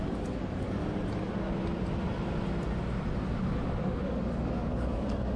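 Street traffic: a steady low rumble of motor vehicles running on the road, with a faint engine hum.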